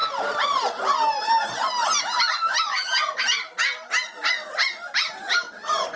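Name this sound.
puppies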